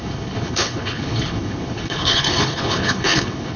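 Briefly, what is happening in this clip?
Metal spatula clinking and scraping against a stainless steel frying pan while scooping sticky caramelized hot dog pieces: a few scattered clinks and a short scrape.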